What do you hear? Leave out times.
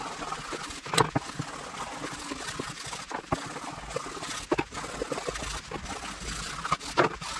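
A cloth rubbing firm, cold wood wax into a birch plywood board: a soft, uneven scrubbing with scattered light knocks and clicks at irregular times.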